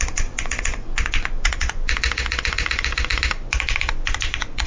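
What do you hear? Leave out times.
Mechanical keyboard typing on a top-mount Matrix 2.0 Add with an aluminum plate, retooled Cherry MX Black linear switches lightly lubed with Krytox 205g0, GMK keycaps and Durock stabilizers. The keystrokes come quickly and evenly.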